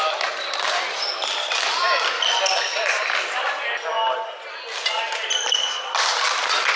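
Badminton hall ambience: overlapping chatter of many voices, short shoe squeaks on the wooden court, and sharp racket-on-shuttlecock hits, the loudest about five and a half seconds in.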